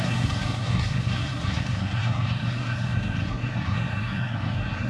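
Canadian Pacific GE ES44AC diesel locomotive CP 8868, the rear distributed-power unit of a long grain train, running past and moving off. It gives a steady, loud, low drumming from its engine along with the sound of wheels on the rails. A thin, steady high tone comes in about halfway through.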